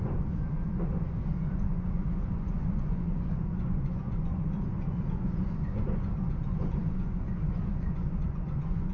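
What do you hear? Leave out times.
Steady low rumble of a passenger train running, heard from inside the carriage.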